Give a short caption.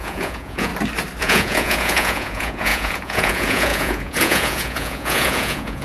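Newspaper crinkling and rustling as bundles of green onions are rolled up in double sheets of newspaper, with an uneven stream of crackles and a few sharper knocks of handling.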